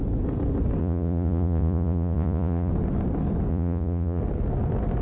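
Falcon 9 Block 5 rocket's nine Merlin 1D engines in full thrust during ascent: a steady low rumble with some crackle.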